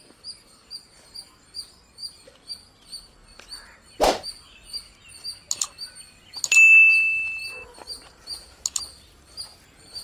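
Hands mixing a spice paste with oil in a steel plate: a few sharp knocks and clinks against the plate, the loudest about six and a half seconds in leaving a short metallic ring. Behind it a bird chirps steadily, about three chirps a second.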